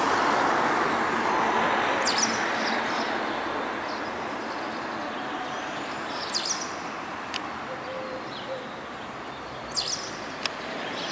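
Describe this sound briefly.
Outdoor ambience.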